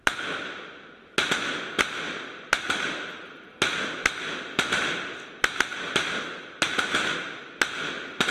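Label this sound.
rifle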